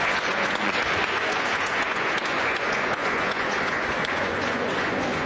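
Crowd applauding with steady, dense clapping.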